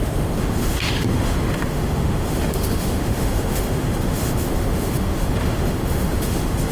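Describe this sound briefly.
Crinkle ribbon rustling and crackling faintly as it is pleated and pressed down.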